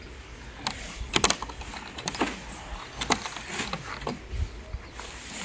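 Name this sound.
shovel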